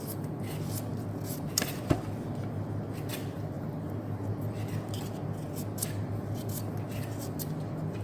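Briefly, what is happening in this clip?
A small kitchen knife paring the skin off a raw beetroot: a run of short, scratchy cutting and scraping strokes, with a few sharper clicks. A steady low hum runs underneath.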